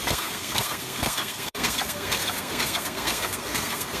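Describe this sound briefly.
High-speed paper cup making machine running.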